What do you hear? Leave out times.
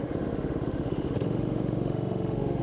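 Coleman CT200U minibike's single-cylinder engine running under way at a steady speed.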